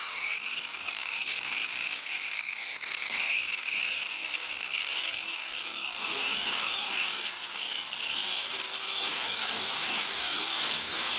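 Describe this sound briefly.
Electric variable-speed sander with a large sanding pad grinding down soft-solder (tin) body filler on a steel VW bus door panel, rough-levelling the freshly tinned seam.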